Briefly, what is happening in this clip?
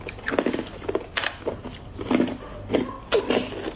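Hard ice being bitten and chewed: a dense, irregular run of sharp crunches and cracks, with a few brief hums of the voice.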